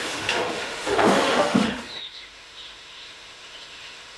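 Large sheets of drawing paper rustling as they are lifted and handled. About two seconds in they stop, leaving a faint background with scattered small bird chirps.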